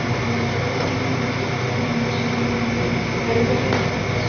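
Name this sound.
room hum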